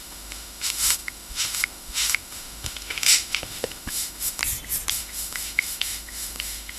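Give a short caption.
Tapping and handling of a plastic sunscreen stick.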